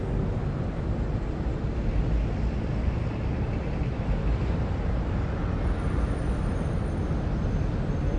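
City street ambience: a steady rumble of road traffic, with vehicles passing continuously.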